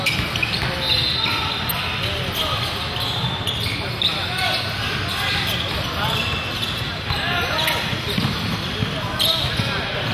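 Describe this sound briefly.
A basketball being dribbled and bouncing on a hardwood gym floor in live play, many sharp bounces scattered through, over indistinct chatter from players and spectators in a large, echoing gym.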